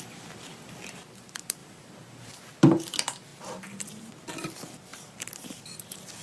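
Close-up handling sounds of workshop parts: soft rustles and small clicks, with one loud clack about two and a half seconds in as a spring clamp is clipped onto a battery terminal.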